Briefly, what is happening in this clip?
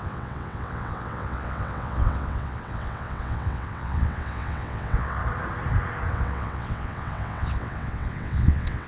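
A steady insect chorus over a rural field, with an irregular low rumble of wind gusting on the microphone.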